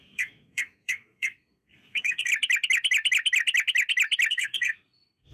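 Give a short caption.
A caged yellow-vented bulbul (trucukan) singing in full voice: a few short chirps.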